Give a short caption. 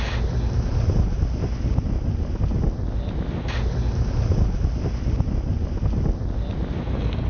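Wind buffeting an action-camera microphone over the rush and splash of sea water along a boat's hull, with the boat's engine rumbling low underneath.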